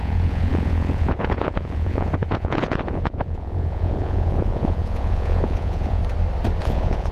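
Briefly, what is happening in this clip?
Single-engine light aircraft's piston engine and propeller idling on the ground, a loud steady drone.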